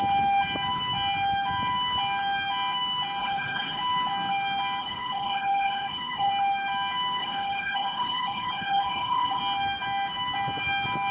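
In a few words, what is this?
warning alarm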